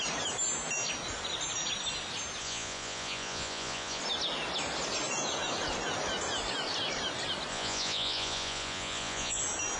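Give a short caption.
Chimes tinkling continuously, many quick high notes over a soft hiss.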